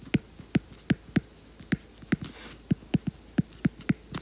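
Stylus tip tapping and clicking on a tablet's glass screen while handwriting: a rapid, uneven series of sharp little taps, about fifteen in all.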